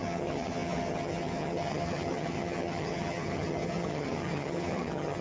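Passenger ferry under way: its engine running steadily with a constant hum, under a rush of wind and water. The hiss drops near the end.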